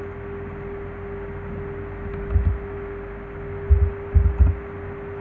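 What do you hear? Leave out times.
Steady electrical hum.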